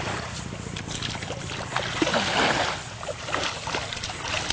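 Water splashing and sloshing at the water's edge as a small child scoops with a plastic bucket, loudest about two to three seconds in.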